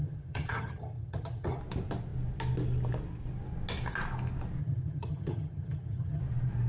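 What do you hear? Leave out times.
A metal spoon clinking and scraping against a steel pot while dough balls are turned over in boiling water, in irregular knocks with a steady low hum underneath.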